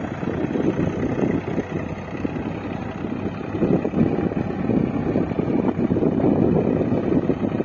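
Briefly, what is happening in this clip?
Farmtrac 35 tractor's diesel engine running steadily while it pulls an 11-tine cultivator through dry soil.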